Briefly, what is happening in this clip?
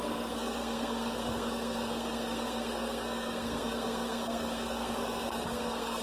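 A steady machine hum with one constant low tone over an even noise.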